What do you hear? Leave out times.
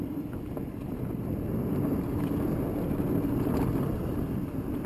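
Specialized Enduro 29er mountain bike ridden along dirt singletrack: a steady rush of wind and tyre-and-trail noise with the bike rattling over the ground and a few sharp knocks.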